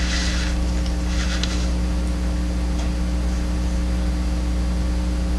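Steady electrical mains hum, with faint rustling of hands handling a closed folding knife near the start and again around one and a half seconds in.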